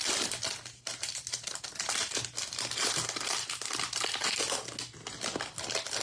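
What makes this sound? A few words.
card pack wrapper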